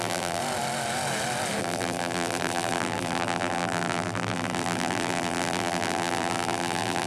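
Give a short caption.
Several demolition-derby truck engines running and revving at once, their pitches wavering up and down.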